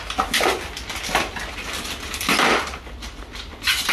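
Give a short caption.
Plastic bag wrapped around a rolled-up mattress crinkling and rustling in short bursts as it is pulled and handled.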